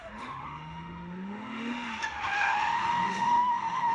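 A car drifting on pavement: its engine revs up and down while its tires squeal. The squeal grows louder and peaks in the second half.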